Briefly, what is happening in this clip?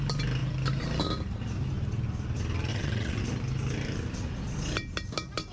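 Steel ladle scraping and clinking against a wok as egg fried rice is scooped out.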